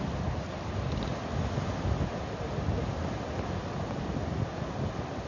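Fast, turbulent water rushing in a strong current, a steady noise with wind buffeting the microphone.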